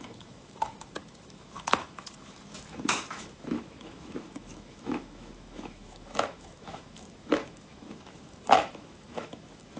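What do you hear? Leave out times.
Biting and chewing wet chalk.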